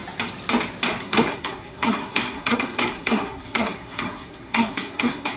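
Steel spoon scraping and clinking against a kadhai in quick strokes, about three a second, as flour is stirred into jaggery syrup to form anarsa dough.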